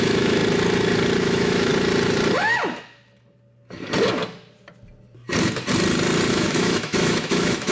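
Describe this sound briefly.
A pneumatic air tool hammering on a seized torque rod bolt of a truck suspension.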